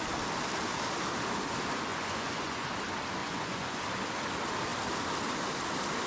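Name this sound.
river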